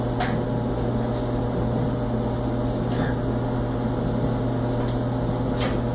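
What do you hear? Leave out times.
Steady low mechanical hum, with about a dozen scattered light ticks and taps as a small Chorkie dog paws at its fleece mat and rope toy on a tiled floor.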